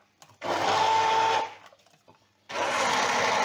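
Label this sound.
hand blender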